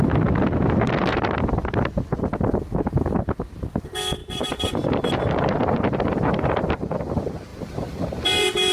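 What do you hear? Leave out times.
A vehicle horn honks.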